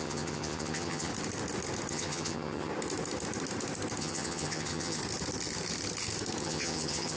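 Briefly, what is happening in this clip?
Wind-up fuzzy chick toys hopping across a tabletop: a steady rapid clatter of their clockwork mechanisms and plastic feet tapping the surface.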